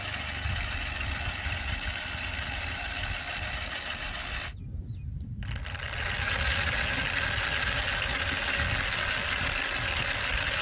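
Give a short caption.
Homemade mock radial engine driven by a 775 DC motor through gears, running with a steady mechanical whirr and rattle.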